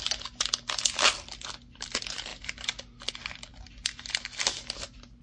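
Foil booster-pack wrapper crinkling and tearing as it is torn open by hand, a dense run of crackles that thins out about four and a half seconds in.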